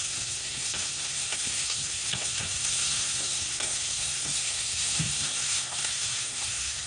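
Broccoli frying in olive oil and butter in a skillet: a steady sizzle with a few sharp clicks, as the pan is shaken and the broccoli tossed with a wooden spoon.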